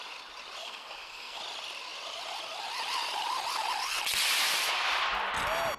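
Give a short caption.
1:10-scale HobbyKing Desert Fox RC truck's electric motor whining and its tyres on sand, wavering in pitch with the throttle and growing louder as it drives closer.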